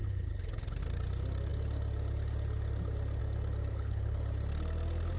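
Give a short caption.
Massey Ferguson 35 tractor engine running steadily, its note shifting slightly a couple of times.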